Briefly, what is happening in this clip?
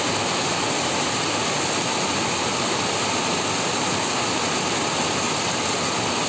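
Heavy rain pouring steadily onto a concrete yard, a dense, even hiss of drops splashing on the paving.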